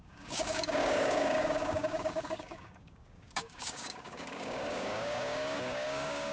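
Small outboard motor being pull-started: it runs loudly for about two seconds and cuts out, then catches again after another pull and keeps running, its pitch rising and then easing back down.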